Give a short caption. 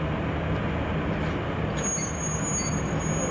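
ET22 electric freight locomotive shunting slowly up to a rake of coal wagons, with a steady low hum.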